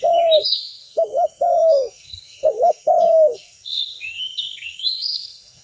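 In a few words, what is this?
dove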